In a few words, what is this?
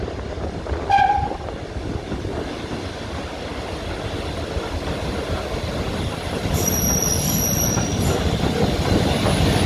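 steam train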